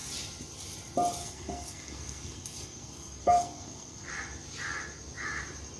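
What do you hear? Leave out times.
Spatula scraping scrambled egg out of a non-stick frying pan onto a plate: soft scrapes, with three sharp taps that ring briefly.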